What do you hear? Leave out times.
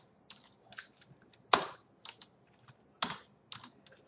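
Computer keyboard keystrokes.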